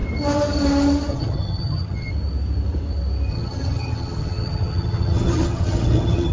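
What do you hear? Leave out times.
Long Island Rail Road bilevel passenger coaches rolling past close by as the train pulls out of the station: a steady low rumble of wheels on rail.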